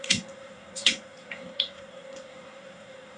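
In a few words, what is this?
computer mouse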